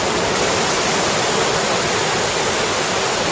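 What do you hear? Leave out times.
Steady rushing of a fast tidal current churning into whirlpools: an even, unbroken hiss of turbulent water, with little deep rumble.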